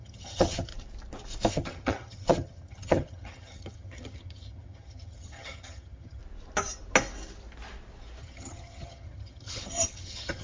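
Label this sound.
kitchen knife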